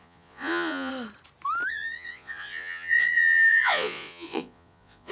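A young woman's excited squeal: a short falling groan about half a second in, then a long high-pitched squeal that rises and holds for about two seconds, trailing off in a breathy falling exhale.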